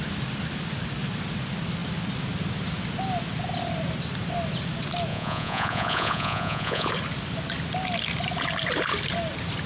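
A hooked climbing perch thrashing and splashing at the surface of swamp water as it is pulled in: irregular splashes begin about halfway through and grow stronger toward the end.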